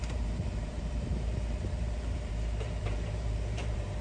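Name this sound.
engine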